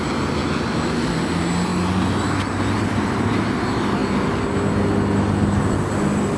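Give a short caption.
Steady road-traffic noise.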